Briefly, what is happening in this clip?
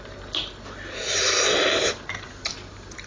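A person eating sour tamarind.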